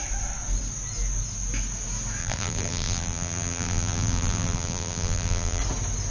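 A steady high-pitched whine over a low hum, with a few faint clicks.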